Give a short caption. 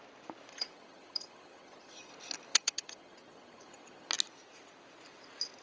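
Scattered sharp clicks and small scrapes of an empty drinking glass lying on its side as a cat rubs its face and mouth against it, knocking it on the table.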